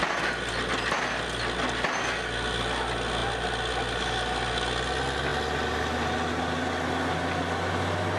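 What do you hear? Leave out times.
Borewell drilling rig's engine running heavily.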